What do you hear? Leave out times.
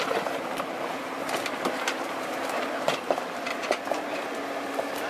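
Kubota KX91-3 mini excavator's diesel engine running steadily.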